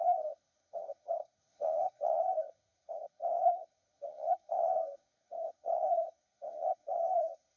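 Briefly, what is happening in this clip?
Spotted dove cooing over and over, loud and close: low, mellow coos in groups of two or three, repeated steadily.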